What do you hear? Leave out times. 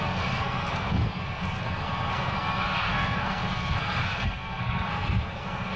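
John Deere S670 combine running steadily as it harvests corn: a continuous heavy engine and machinery rumble with a steady thin whine above it, and a few short low thumps.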